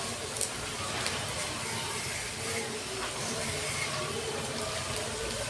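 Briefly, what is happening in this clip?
Moong dal mangochi fritters deep-frying in hot oil in a kadhai: a steady sizzle.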